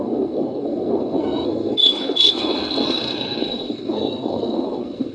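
Wind rush and engine noise from a moving motorcycle. About two seconds in, a vehicle horn toots twice in quick succession.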